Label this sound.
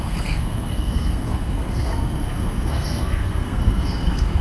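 birds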